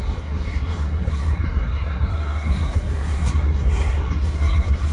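Low, steady rumble of an approaching Great Lakes Central Railroad diesel train, with birds chirping over it.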